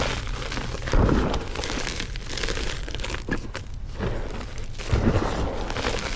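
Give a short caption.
Long-nailed fingers digging into and squeezing crumbled gym chalk and baby powder, giving irregular soft crunching and crumbling, with a few sharper crunches.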